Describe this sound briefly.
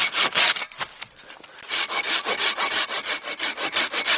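Hand saw cutting through a dead, dry branch in quick, even back-and-forth strokes.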